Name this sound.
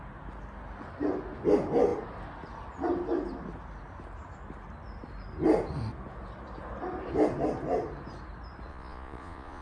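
dog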